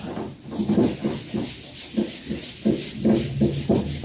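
Handwriting: a run of short, faint scratching strokes, a few to the second.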